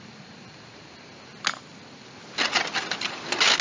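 Small metal camp stove being handled and lit: a single sharp click, then from about halfway in a quick run of scratchy clicks as an Esbit solid-fuel tablet inside a metal windscreen is lit and catches.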